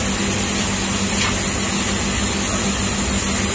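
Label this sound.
machine hum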